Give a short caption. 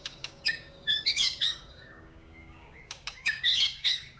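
White-rumped shama singing.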